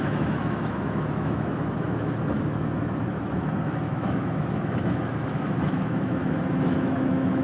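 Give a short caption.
Steady ride noise of a road vehicle travelling at speed, heard from inside.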